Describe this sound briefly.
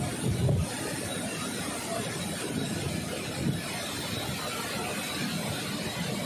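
Belt conveyor loaded with iron ore pellets, running with a steady mechanical rumble and hiss.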